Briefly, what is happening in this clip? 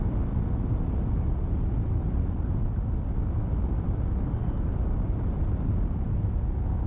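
Steady wind rush over the microphone of a motorcycle riding at road speed, with the engine's running note faintly underneath.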